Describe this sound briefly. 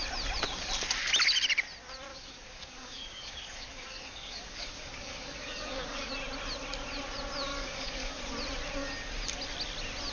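Flies buzzing in a steady drone, the swarm that gathers on a carcass.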